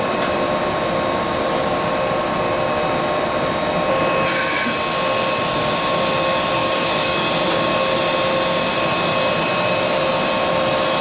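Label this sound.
factory machinery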